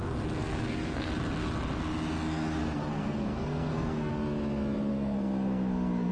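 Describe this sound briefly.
Twin-cylinder race motorcycle engine at race pace, heard onboard with wind rush.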